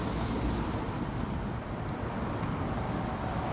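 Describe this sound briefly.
Steady wind buffeting and tyre and road rumble from a moving bicycle, picked up by a handlebar-mounted camera.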